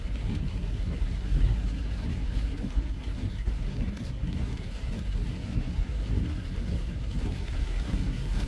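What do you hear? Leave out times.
Motor vehicle driving on a wet highway in rain: a steady road and engine rumble with a hiss of rain and tyre spray.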